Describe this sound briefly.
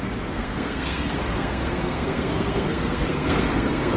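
New York City subway train running through the station.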